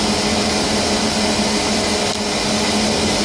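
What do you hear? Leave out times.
Steady machinery hum and hiss, like cooling fans or running equipment, with a few faint, sharp clicks spread through it.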